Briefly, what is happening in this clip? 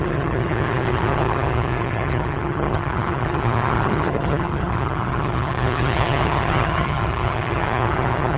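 Riding noise from a bicycle-mounted action camera: wind rumbling on the microphone and the hum of tyres on asphalt, steady throughout.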